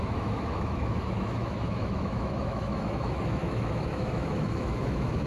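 Steady rumble and hiss of buses running with their engines idling in a bus terminal bay.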